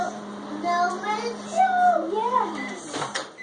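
A young child singing wordless, gliding notes over a steady low appliance hum. The hum cuts off about two and a half seconds in, followed by a short clatter.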